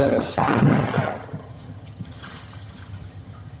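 A brief voice sound, then a single loud knock about a second in that dies away within half a second: a person moving about and knocking something against wood.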